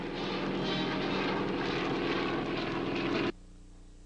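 Engine and rotor noise of a large twin-engine military transport helicopter hovering, steady, on an old newsreel soundtrack. It cuts off abruptly about three and a half seconds in, leaving only a faint low hum.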